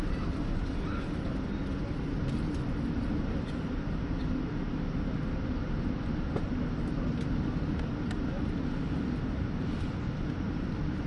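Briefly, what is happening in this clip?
Steady low rumble inside the cabin of a Boeing 787-10 taxiing after landing, with the engines at idle and a constant drone.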